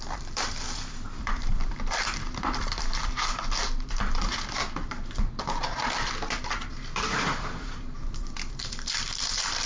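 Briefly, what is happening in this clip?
Trading card pack wrappers crinkling and tearing as hockey card packs are ripped open and the cards handled, in irregular rustling bursts.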